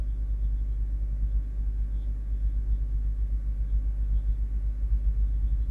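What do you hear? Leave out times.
Steady low rumble of background noise, with no other distinct sound.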